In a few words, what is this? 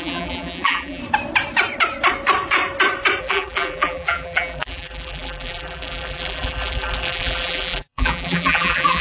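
baby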